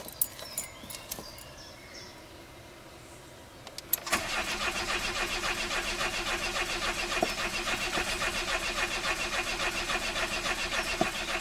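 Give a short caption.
Keys jangling at the ignition.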